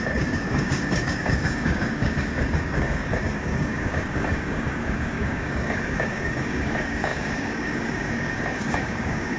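Indian Railways LHB passenger coaches rolling past close by, wheels clacking over the rail joints under a steady rumble. A steady high whine from the wheels on the rails runs throughout, with a few sharp clicks about a second in and again near the end.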